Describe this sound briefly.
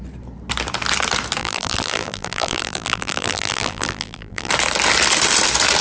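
A snack box being opened by hand: a quick run of sharp cardboard clicks as the box is torn open.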